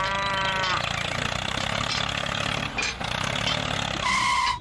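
A cow moos briefly at the start, then a tractor engine runs with a steady low chug. Near the end a short steady beep sounds, followed by a quick rising whistle.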